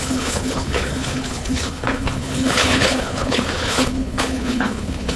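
A canvas tote bag being handled and rummaged through: irregular soft rustles and small knocks over a steady low hum.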